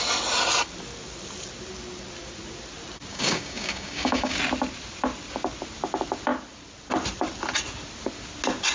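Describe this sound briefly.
A kitchen knife working on a whipped-cream-frosted loaf cake.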